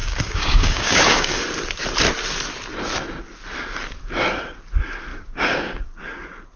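Snowshoe steps crunching in snow, about two or three a second, with the hiker's breathing.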